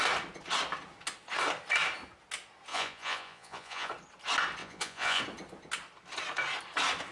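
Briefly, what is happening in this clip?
Cordless drill turning a 1-3/16-inch Silver & Deming bit slowly in an aluminium intake manifold, enlarging a hole.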